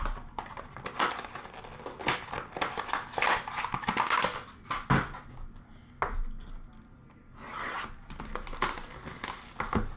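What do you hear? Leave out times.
A sealed hockey card box being torn open by hand: bursts of tearing and crinkling of the wrapping and cardboard, mixed with sharp clicks of handling.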